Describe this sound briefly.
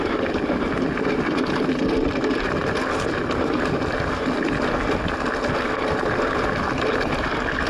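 Mountain bike riding down a rough single-track trail: tyres running over stones and the bike rattling, with wind noise on the microphone.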